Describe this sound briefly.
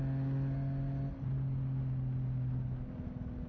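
Yamaha Tracer 900 GT's three-cylinder engine through an Akrapovic titanium exhaust with the dB killer removed, heard onboard while riding.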